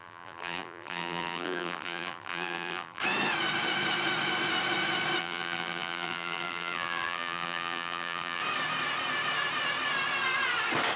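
Cordless drill boring slowly through aluminium flat bar: a few short trigger bursts, then a steady motor whine for about eight seconds that sags slightly in pitch as the bit bites. It cuts off about ten and a half seconds in, followed by a few knocks.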